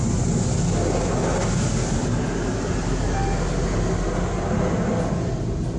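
Touchless car wash water jets spraying over the car, heard from inside the cabin: a steady rushing hiss over a low rumble, heaviest in the first couple of seconds and then easing.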